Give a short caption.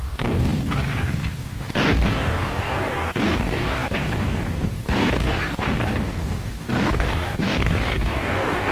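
Battle sound of gunfire and artillery explosions: a long irregular string of sharp shots and booms over a low rumble, on an old newsreel film soundtrack.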